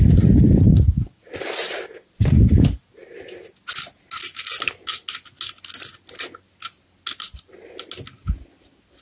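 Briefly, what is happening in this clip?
Hands fitting a holster hanger's metal hardware onto a segmented hard-plastic gun belt, making irregular handling noise.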